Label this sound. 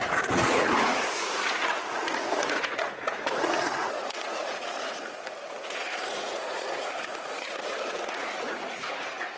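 skateboard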